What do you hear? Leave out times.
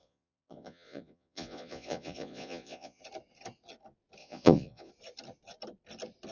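Ratchet wrench with a 15 mm socket clicking rapidly while undoing a wiper arm nut.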